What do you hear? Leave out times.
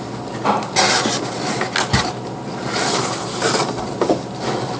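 550 paracord being threaded under a crossbar and pulled through by hand: faint swishing and rubbing of nylon cord, with a few sharp ticks.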